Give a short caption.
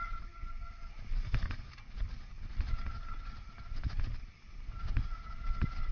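Mountain bike descending a rocky, leaf-covered trail: rumbling wind on the microphone, with rattling and sharp knocks as the tyres hit stones and roots. A high steady tone comes and goes in stretches throughout.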